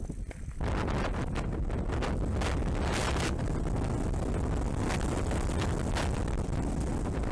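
Wind buffeting a helmet-mounted action camera's microphone on a fast downhill mountain-bike run, with the tyres crunching over loose slate and the bike clattering over rocks. The noise jumps up about a second in and stays loud, with many sharp clicks and knocks through it.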